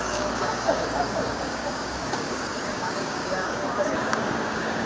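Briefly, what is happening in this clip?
Indistinct background chatter of several people over steady room noise in a busy hall.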